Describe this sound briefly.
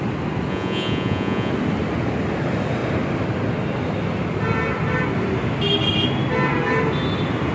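Steady city road traffic with vehicle horns honking several times.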